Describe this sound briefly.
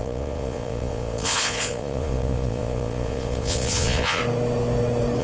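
Onion being halved with a kitchen knife and peeled by hand: scattered sharp clicks and taps from the knife and the dry onion skin, over a steady low hum.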